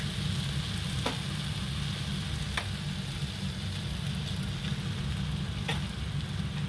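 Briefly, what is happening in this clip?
Diced pumpkin and egg frying in a nonstick pan, sizzling steadily while a wooden spatula stirs and scrapes, with scattered light taps of the spatula against the pan. A steady low hum runs underneath.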